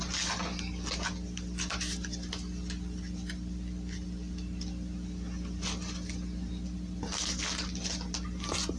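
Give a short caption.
Hands handling trading cards and a foil booster-pack wrapper.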